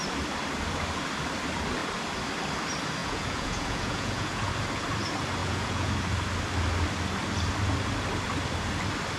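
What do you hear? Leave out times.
Steady rush of flowing river water.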